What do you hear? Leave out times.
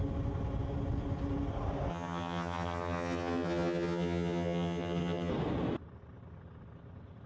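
Fighter jet engines at full power on a carrier's catapult.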